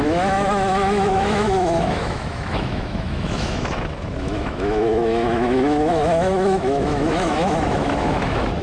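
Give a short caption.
A 65cc two-stroke motocross bike engine revving hard through the gears, its pitch climbing and dropping again and again, over a steady low wind rumble.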